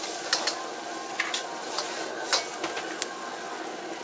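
A metal ladle clanks and scrapes against a wok as noodles, bean sprouts and greens are stir-fried, with about eight sharp knocks over a steady sizzling hiss.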